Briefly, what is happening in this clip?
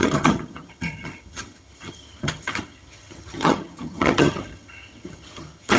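Ratchet tie-down straps being handled and fastened around a plastic water tank in an empty cargo van: irregular metal clanks, clicks and knocks.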